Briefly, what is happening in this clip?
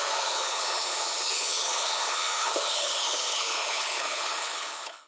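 Abrasive chop saw cutting through a cast iron bushing.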